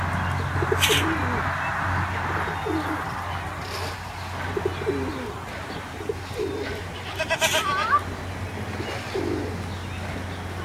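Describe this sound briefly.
Barnyard sounds: goats bleating and a pigeon cooing, with a small child's short vocal sounds over a steady low hum.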